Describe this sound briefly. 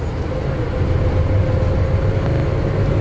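Bus engine running steadily under way as the bus drives straight along a street, a low drone with a steady whine over it.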